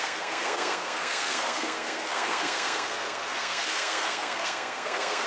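Water of an underground river rushing through a concrete collector tunnel, a steady loud rush without pause.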